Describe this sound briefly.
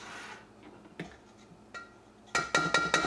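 An egg tapped against the rim of a stainless steel mixing bowl to crack it: a couple of single knocks.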